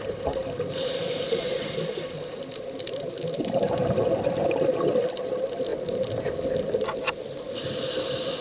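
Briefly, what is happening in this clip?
Scuba diver's breathing heard underwater.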